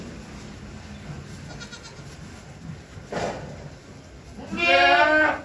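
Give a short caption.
Goats bleating.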